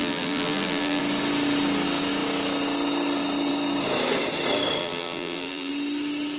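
Electric food processor motor running steadily as its blade shreds Brussels sprouts fed down the chute. The steady hum breaks into a rougher chopping noise for about a second, a little past halfway, then settles again.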